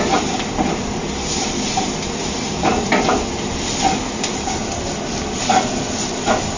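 Wooden spatula stirring and scraping onions and spice powders around a nonstick kadhai, with irregular clicks and knocks against the pan about once a second over a faint steady sizzle of the frying masala.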